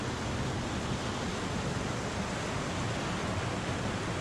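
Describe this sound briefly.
Fast river water rushing and cascading over boulders, a steady whitewater rush with no break.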